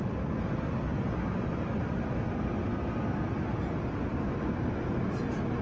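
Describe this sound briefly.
Steady cabin noise of an Airbus A380 in flight: an even, deep rush of airflow and engines.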